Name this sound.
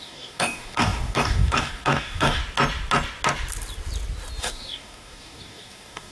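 hammer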